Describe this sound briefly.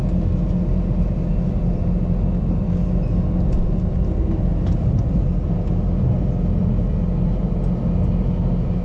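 Steady low rumble of a Queensland Tilt Train heard from inside the passenger car as it pulls away from a station, with a few faint clicks from the wheels and track.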